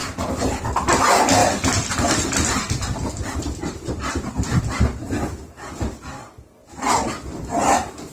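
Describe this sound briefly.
Two English bull terriers playing rough on and around a sofa: a busy run of scuffling, knocks and dog noises.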